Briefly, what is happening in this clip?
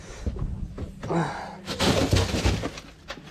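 Sharp knocks and thuds against a fiberglass boat as a kicking red grouper is handled and put into the fish box.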